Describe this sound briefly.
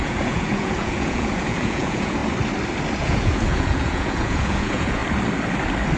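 Mountain stream rushing steadily over granite boulders, water splashing through small cascades between the rocks.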